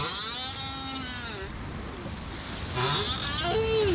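Whale calls recorded underwater. A long arching cry rich in overtones is followed about three seconds in by a shorter call that ends in a falling moan, over a steady wash of sea noise.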